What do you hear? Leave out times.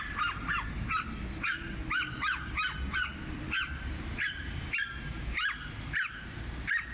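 Small dog yapping.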